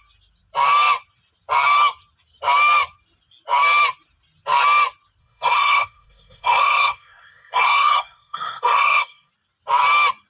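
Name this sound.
goose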